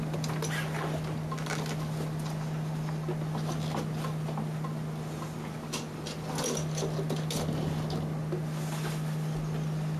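Scattered light scratches and clicks of a cat's claws catching in curtain fabric as it climbs and hangs on, with one louder rustling scrape about six seconds in. A steady low hum runs underneath.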